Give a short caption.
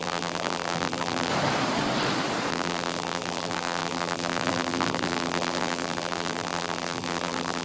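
Heavy storm rain with waves.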